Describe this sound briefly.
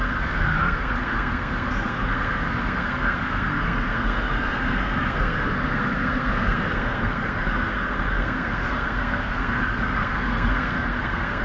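Steady wind rush on a helmet-mounted GoPro in paraglider flight, an even noise with a constant low rumble and no breaks.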